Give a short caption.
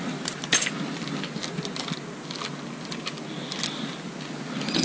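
Scattered light clicks and rattles of a wire crab pot and its rope being handled, over a faint rustling.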